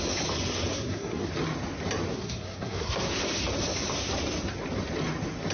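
Automatic power-cord assembly machine running: its pneumatic cylinders hiss in repeated bursts of exhausting air over a steady mechanical clatter. Sharp clicks come twice near the middle and once near the end.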